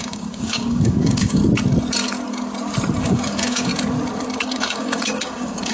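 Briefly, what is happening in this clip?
Bicycle being ridden over a brick-paved path, its parts rattling in frequent sharp clicks over the joints.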